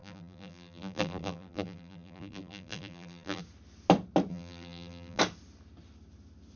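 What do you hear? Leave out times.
A few light knocks and clicks of wood being handled.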